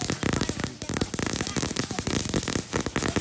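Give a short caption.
Ground fountain firework burning with a dense, rapid crackling of many small pops.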